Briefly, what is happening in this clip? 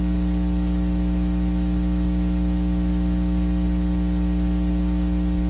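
Low, steady electrical mains hum with a stack of even overtones, unchanging throughout, on an otherwise silent film soundtrack.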